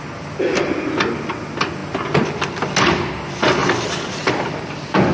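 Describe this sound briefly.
Metal clunks and knocks from a die-cutting machine's metal bed plate being slid along its rails and handled: about half a dozen sharp knocks spaced irregularly.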